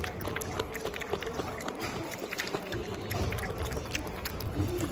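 Raccoon eating corn kernels, peas and diced carrot from a hand, chewing and smacking: a run of small, irregular clicks and crunches.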